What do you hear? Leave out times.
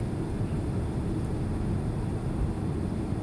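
Steady cabin noise of a Boeing 767 airliner on approach with flaps extended: the constant deep roar of engines and rushing air heard from inside the passenger cabin.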